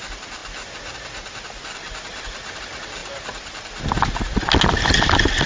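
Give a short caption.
Wind and water hiss on the bow of a racing sailboat.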